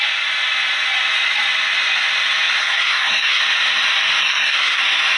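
Model Ce 6/8 'Crocodile' locomotive and its freight train running on the layout track: a steady whirring rush of motor and wheels on rail that grows a little louder as the train nears.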